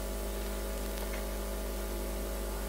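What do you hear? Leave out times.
Steady electrical mains hum: a constant low drone with several steady tones above it, unchanging throughout.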